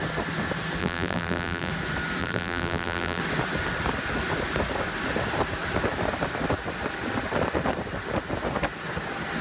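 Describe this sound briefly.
Tour boat's engine running steadily under way, a low hum that fades in and out, over a constant rush of wind and churning wake water.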